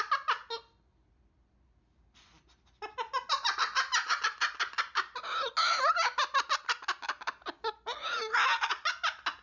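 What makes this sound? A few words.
cockatoo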